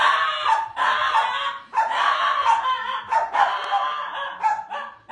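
Small white fluffy dog barking over and over in a fast string of high-pitched yaps.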